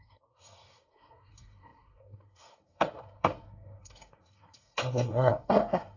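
Kitchen handling noises: two sharp knocks about two and a half seconds in, then a louder clatter near the end as a bowl of rice is set down on the glass cooktop.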